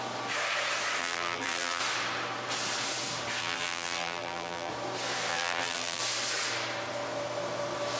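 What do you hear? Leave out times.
Bosch PH3 packaging machine running: a steady hum with a few held tones.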